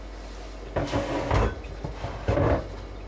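Kitchen handling sounds: two short rustling bursts, each ending in a dull thump about a second apart, then a sharp knock near the end as a wooden wall-cupboard door is handled.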